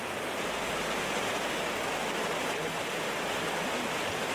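A rocky mountain trout stream rushing through a riffle: a steady, loud rush of running water.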